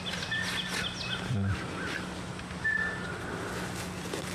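Potato fork working through dry, clumpy garden soil, giving scattered clicks and knocks, while birds chirp faintly in the background.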